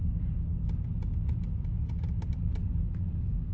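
Steady low road rumble of a moving vehicle heard from inside its cab, engine and tyres droning evenly, with a scattering of light ticks about halfway through.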